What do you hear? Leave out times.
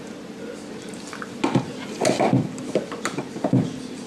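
A Shiba Inu puppy pawing a toy on a wooden floor.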